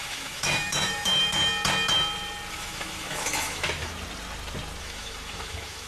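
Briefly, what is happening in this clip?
Food sizzling as it fries in hot oil in a pan.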